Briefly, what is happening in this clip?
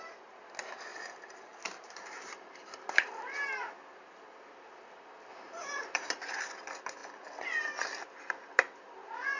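Cats meowing over and over, many short rising-and-falling meows from more than one cat begging to be fed while wet cat food is spooned into a bowl.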